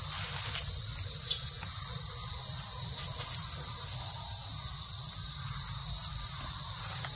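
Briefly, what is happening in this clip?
A steady, high-pitched insect chorus drones without a break.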